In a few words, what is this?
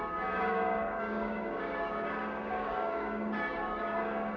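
church bell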